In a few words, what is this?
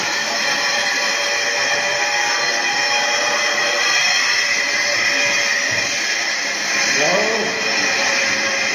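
crowd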